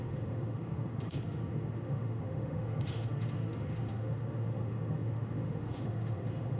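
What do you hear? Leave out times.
Light metallic clicks and clinks of split-ring pliers, split rings and treble hooks being handled while hooks are changed on a fishing lure.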